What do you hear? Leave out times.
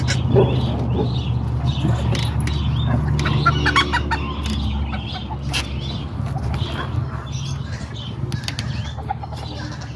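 Chickens clucking over a steady low hum, with scattered small clicks and rustles.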